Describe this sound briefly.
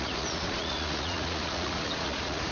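Steady rushing outdoor noise.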